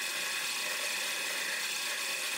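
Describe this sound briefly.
Small metal lathe running steadily with the crankshaft spinning between centres: a faint, even whir with a thin steady whine.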